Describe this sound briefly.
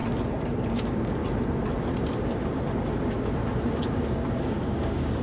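Steady drone of a semi-truck's diesel engine and road noise, heard from inside the cab while cruising on the motorway.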